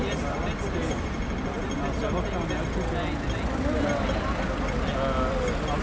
Sint-Jans-Molenbeek, Belgium - Crossing overlap
The soundscape of this "carrefour" is way more overwhelming than what its size would let imagine. Can be heard the different mode of transportation and their overlapping sounds, all of them in rythm, in pace with the beat of the crosswalk signal, itself orchestrating the all scenary.
Molenbeek-Saint-Jean, Belgium, 22 October 2016, 15:30